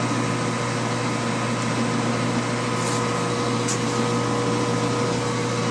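Lathe flood coolant pump motor running with a steady electric hum while it slowly fills the supply pipe, the coolant not yet at the nozzle. Two faint ticks about three and four seconds in.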